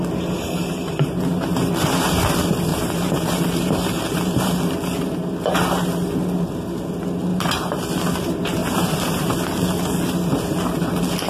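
A spatula stirring thick, cooking hot-process lye soap in a crock pot: faint scraping and churning with a few light clicks against the crock, the sharpest about five and a half and seven and a half seconds in, over a steady low hum.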